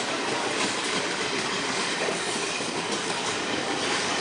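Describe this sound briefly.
CPTM Série 1100 Budd/Mafersa electric multiple unit rolling past as it pulls out of the station.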